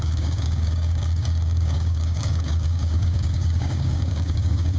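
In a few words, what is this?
V8 engine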